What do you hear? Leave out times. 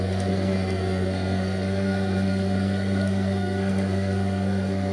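Yanmar tractor's diesel engine running steadily under load while its rotary tiller churns wet paddy mud.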